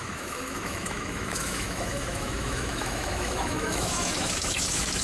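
Tap water running in a thin stream and splashing over hands, growing louder and splashier about three and a half seconds in, as raw chicken is rinsed.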